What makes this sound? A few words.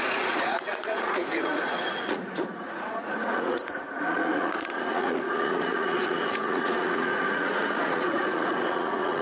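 bus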